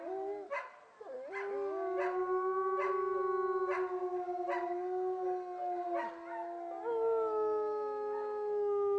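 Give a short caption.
Wolves howling in chorus: two or more long, held howls at different pitches overlap, some sliding up or down, with short sharp yips scattered among them.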